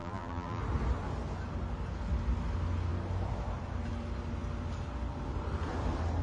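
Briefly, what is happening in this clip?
Road traffic on a busy street.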